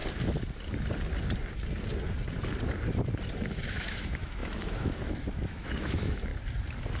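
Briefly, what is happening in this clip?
Mountain bike riding down a dirt and leaf-covered trail: wind rushing over the camera microphone together with the tyres and bike rattling over the ground.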